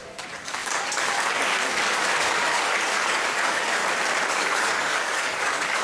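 Audience applauding, swelling up about a second in, holding steady, and easing off near the end.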